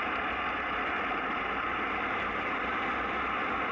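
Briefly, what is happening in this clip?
Steady wind and road noise from travelling down a mountain road at about 40 to 60 km/h, loud and unbroken.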